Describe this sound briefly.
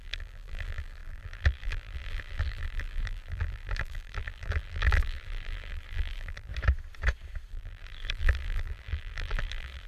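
Skis scraping and hissing over chopped-up snow while skiing downhill.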